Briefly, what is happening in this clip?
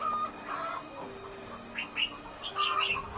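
Chickens clucking: a string of short calls scattered through, over lower drawn-out notes.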